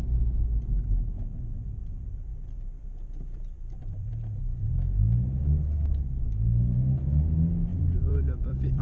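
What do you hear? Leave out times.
Honda Civic Type R EP3's four-cylinder engine with an HKS exhaust droning steadily while cruising, heard from inside the cabin.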